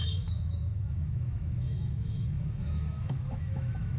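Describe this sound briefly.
Scattered clicks and clinks of metal engine parts being handled as a Yamaha Exciter 150's clutch-side crankcase cover is fitted.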